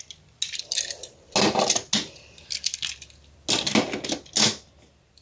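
Die-cast Hot Wheels toy cars being set back onto a toy race track by hand: a series of separate sharp clicks and clacks of the small metal cars knocking against the track and each other.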